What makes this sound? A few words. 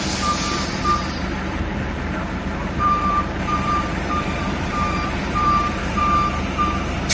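bus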